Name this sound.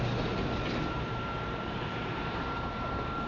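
traffic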